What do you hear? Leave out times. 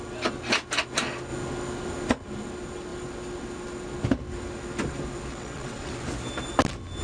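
Steady hum of an idling police patrol car, heard through its dashcam audio, with a handful of sharp clicks and knocks scattered through it.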